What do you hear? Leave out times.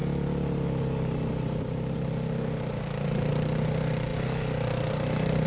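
Yamaha WR450F snowbike's single-cylinder four-stroke engine running under load.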